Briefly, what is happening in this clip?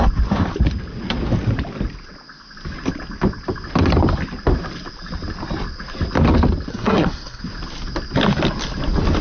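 Kayak on the water, with irregular paddle splashes and knocks.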